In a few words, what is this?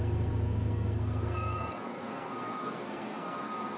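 reversing alarm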